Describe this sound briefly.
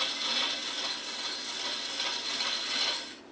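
Gouge cutting a large wooden vessel blank spinning on a lathe: a steady scraping hiss of wood being cut into shavings.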